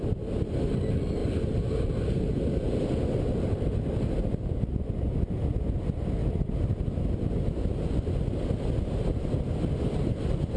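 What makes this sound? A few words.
longboard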